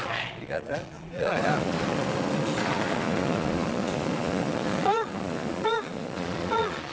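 A loud, steady noise with a person's voice over it, calling out three short rising-and-falling shouts in the second half.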